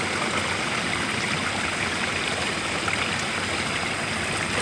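A river or stream flowing: a steady, even rush of water.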